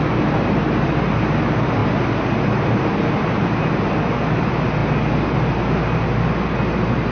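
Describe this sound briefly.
Steady hum of a Shonan Monorail suspended train and its running equipment, an even drone with a low rumble that neither rises nor falls.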